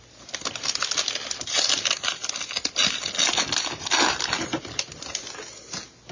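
A Panini Prizm basketball card pack's foil wrapper crinkling and tearing as it is ripped open by hand, with the sharpest rip a little over three and a half seconds in.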